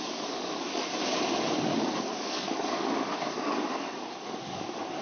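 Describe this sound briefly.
Wind buffeting the microphone and the hiss and scrape of sliding down a ski slope on snow. The rushing noise swells and fades.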